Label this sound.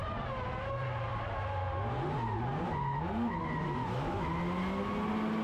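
drift car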